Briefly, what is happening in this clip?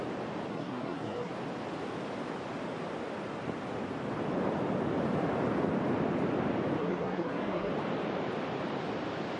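Ocean surf breaking on a sandy beach, rising and falling as successive waves come in and wash up the shore.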